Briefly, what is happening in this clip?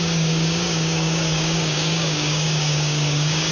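John Deere pulling tractor's engine running flat out under load as it drags the weight-transfer sled.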